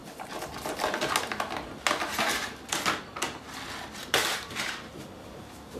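Plastic snack packets rustling and crinkling in bursts as a Siamese cat paws and tugs at them on a cupboard shelf and pulls one out onto the floor, with the loudest crackles about two seconds in and again about four seconds in.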